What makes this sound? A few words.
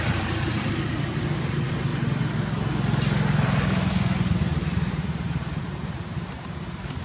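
vehicle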